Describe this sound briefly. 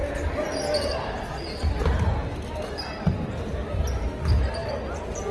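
Basketball dribbling with repeated thumps on a hardwood gym floor, sneakers squeaking, and spectators chattering in the echoing gymnasium.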